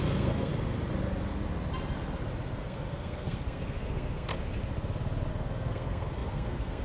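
Motor scooter engine running at low speed as the bike slows and pulls over, with steady low rumbling road and wind noise. A single sharp click comes about halfway through.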